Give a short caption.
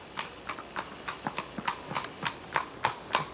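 Hooves of two horses clip-clopping on a tarmac lane in a steady run of hoofbeats, growing louder as they come nearer.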